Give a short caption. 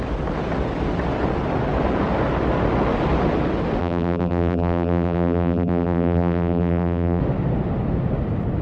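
Ariane 5 rocket's two solid boosters and Vulcain main engine at liftoff: a steady, loud rocket noise. Its higher part fades as the rocket climbs away, leaving a deep rumble.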